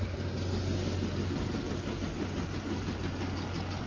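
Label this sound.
truck engine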